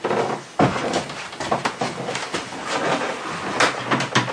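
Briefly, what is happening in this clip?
An old wooden Japanese cabinet being handled and shifted: a long run of irregular wooden knocks, clunks and thuds, several of them loud, with short pauses between.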